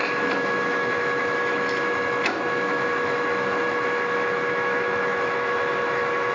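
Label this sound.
lathe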